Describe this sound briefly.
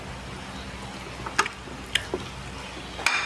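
Close-miked eating sounds: irregular wet smacks and clicks of chewing and of fingers handling saucy meat and rice, over a steady low hum.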